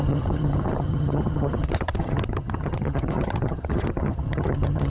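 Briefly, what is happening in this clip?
V-twin motorcycle engine running under way.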